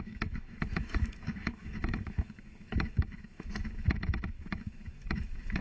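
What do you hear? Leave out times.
Downhill mountain bike riding fast over a dirt and gravel trail: a steady rumble of tyres on the ground and wind on the microphone, with constant rattling and knocking from the bike as it hits bumps.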